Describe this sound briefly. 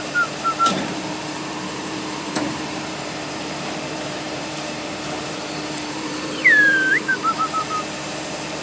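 Crane truck engine running steadily with a constant hum while the hydraulic crane lifts pipes.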